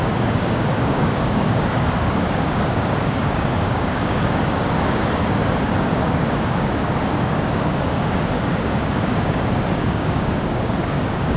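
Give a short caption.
Steady wash of ocean surf and wind on the microphone, with no single wave crash standing out.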